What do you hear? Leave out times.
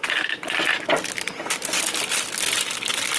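Clear plastic packaging bag crinkling as it is handled and opened to take out a USB-C cable.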